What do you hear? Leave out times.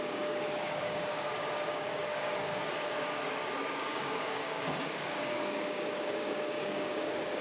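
Shark Rotator Professional Lift-Away (NV501) upright vacuum running steadily with a constant motor whine as it sucks up granola from a hardwood floor.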